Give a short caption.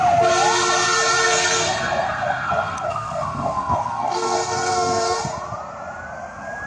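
Fire engine sirens wailing in slow falling and rising sweeps.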